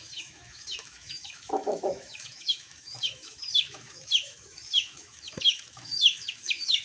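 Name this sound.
bird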